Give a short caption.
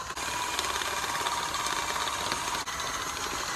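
Cordless drill running continuously with a steady motor whine.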